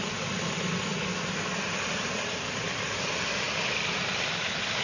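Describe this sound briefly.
Hot-water pressure washer running steadily, its rotary surface cleaner spraying near-boiling water onto the paver joints with a constant engine-and-spray noise.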